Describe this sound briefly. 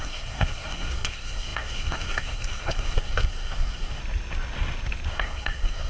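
Bicycle rolling over bumpy dry grass: a low rumble with irregular crackling clicks and rattles.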